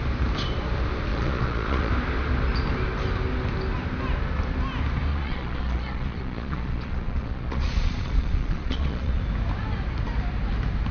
NATIONAL TAIWAN UNIVERSITY COLLEGE OF MEDICINE - Next to the stadium
Next to the stadium, Basketball, Tennis, Environmental Noise, Traffic Sound
Sony PCM D100 + Soundman OKM II